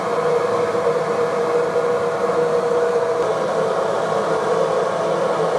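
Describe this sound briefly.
Fristam in-line mixing system running: the electric motor drives of its liquid ring pump and high shear mixer give a loud, steady whir with a couple of steady hum tones, with liquid product circulating through it.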